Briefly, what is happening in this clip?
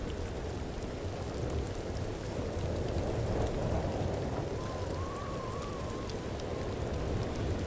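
Waterfall: a steady rush of falling, splashing water that swells and eases gently, with fine droplet patter on top.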